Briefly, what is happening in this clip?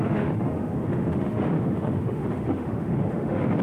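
Wind buffeting the microphone of a phone held by a rider on a moving motorcycle: a loud, steady rumble, with the ride's road and engine noise mixed under it.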